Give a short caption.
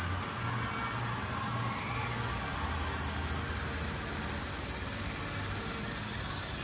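City street traffic: a steady low engine rumble from buses and other vehicles passing close by.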